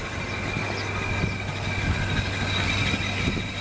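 Steady low engine hum with a faint high whine above it.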